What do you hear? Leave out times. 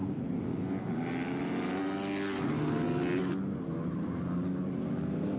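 Supermoto motorcycles riding past on a tarmac circuit, their engines revving up and dropping back again and again as the riders accelerate, shift gears and brake for the turns.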